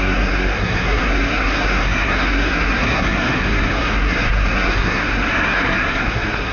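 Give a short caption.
Wind buffeting the microphone on a Jawa 638 motorcycle at steady road speed, with the bike's 350 cc two-stroke twin engine running faintly beneath it.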